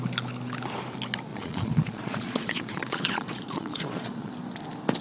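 Soft, irregular clicks and rustles close to the microphone from a Staffordshire Bull Terrier nosing right up against the camera.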